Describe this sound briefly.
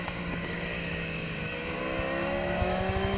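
Triumph Street Triple R three-cylinder engine on track, revving up under acceleration and falling back as the throttle closes for corners, several times over.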